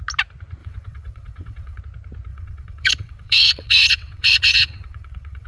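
Partridge calls: a single call, then four loud harsh calls in quick succession in two pairs, over a fast steady ticking in the background. A short falling whistle comes near the start.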